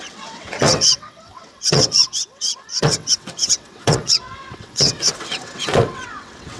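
Black drongo nestlings giving harsh, high begging chirps, a call or short cluster about once a second: hungry chicks calling for food.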